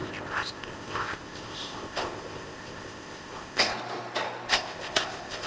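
Budgerigar chattering and warbling, with a few sharp clicks in the second half, over a steady background hum.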